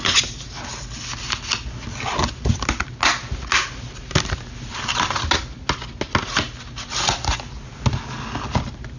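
A plastic Blu-ray case and its paper insert being handled: rustling with many sharp clicks and taps, two loud snaps about three and three and a half seconds in, as the case is closed and set down with its cardboard slipcover.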